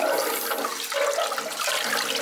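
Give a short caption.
Water trickling and splashing at a hand-turned playground Archimedes-screw water pump, the screw lifting water up out of a shallow pool.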